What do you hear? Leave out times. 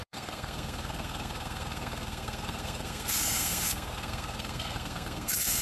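An engine running steadily.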